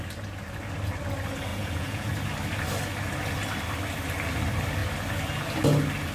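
Curry simmering in a pot on a gas burner: a steady low rumble with soft bubbling. A single short knock comes near the end.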